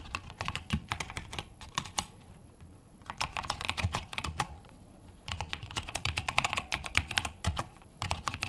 mechanical keyboard typing
Typing with a mechanical keyboard in my room.
keyboard, indoor, computer, mechanical-keyboard, field-recording, typing